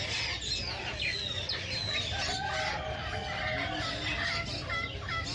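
A chorus of many caged birds, parrots among them, with chirps, whistles and calls overlapping throughout. One longer, lower call runs for about a second and a half around the middle.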